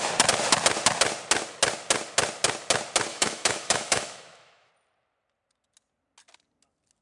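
Short-barreled AR-15 pistols fired in a rapid string of shots, about five a second, stopping about four seconds in; a few faint clicks follow.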